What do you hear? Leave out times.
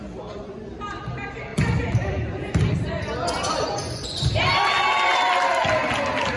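Volleyball being struck and bouncing in an echoing gymnasium, with sharp smacks from serves, passes and hits, and players' and spectators' voices calling out in bursts.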